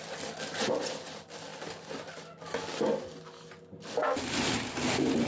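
Polystyrene foam packing blocks being pulled off a boxed oven, with scraping and a few sharp knocks, then a plastic bag crinkling and rustling from about four and a half seconds in as it is handled.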